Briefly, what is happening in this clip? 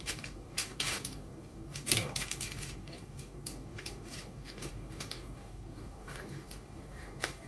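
Scattered clicks and light knocks of a plastic Mollar belt sander attachment being handled and fitted to an angle grinder.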